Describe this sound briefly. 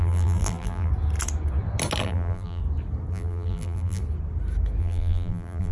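Small metallic clicks and clinks of kerosene-stove burner parts being handled and worked with a metal tool.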